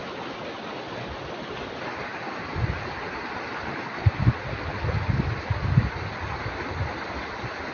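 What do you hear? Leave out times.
River water flowing: a steady rush of water.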